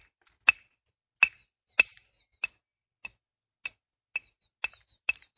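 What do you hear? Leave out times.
A flint handaxe being knapped with an antler billet.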